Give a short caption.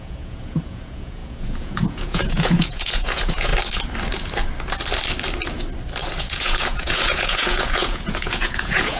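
Foil wrapper of a Legacy football card pack being torn open and crinkled by gloved hands, faint.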